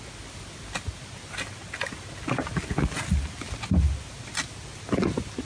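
Ragdoll kittens playing on a woven rug: scattered soft taps and scuffs of paws, with a louder low thump about two-thirds of the way through and a quick run of taps near the end.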